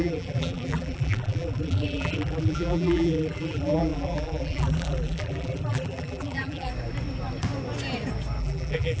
Cl., Medellín, Belén, Medellín, Antioquia, Colombia - Cancha de baloncesto de Los Alpes
Toma de audio / paisaje sonoro de la cancha de baloncesto de Los Alpes realizada con la grabadora Zoom H6 y el micrófono XY a 120° de apertura a las 8:40 pm aproximadamente. Cantidad media de personas al momento de la grabación, se puede apreciar el sonido de las personas hablando en las graderías, el pasar de unas motocicletas y el sonido de un balón de baloncesto rebotando a pocos metros de la grabadora.
Sonido tónico: Personas hablando.
Señal sonora: Motocicleta pasando.
Valle de Aburrá, Antioquia, Colombia, 5 September 2022, 20:40